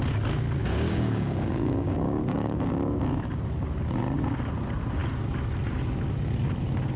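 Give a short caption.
Motorcycle engines running on the move, the bike carrying the microphone loudest, with a steady low drone and revs that rise and fall in pitch again and again over road and wind noise.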